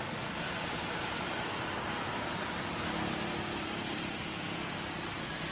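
Jet engines of an AirAsia Airbus A320 running as the airliner rolls along the runway: a steady, even roar of engine noise.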